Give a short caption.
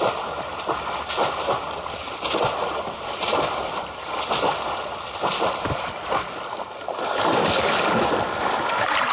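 Bamboo polo fish traps slammed down again and again into a shallow muddy pond, with the splashing and sloshing of people wading through the water.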